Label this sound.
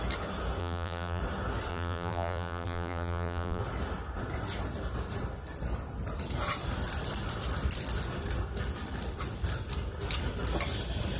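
rat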